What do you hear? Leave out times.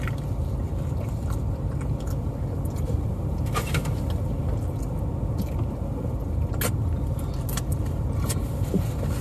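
A person chewing a soft cream-filled zeppole.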